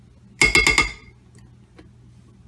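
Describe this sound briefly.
KitchenAid stand mixer running with a low steady hum as its flat beater churns sweet potato batter in a glass bowl, with faint scattered clicks.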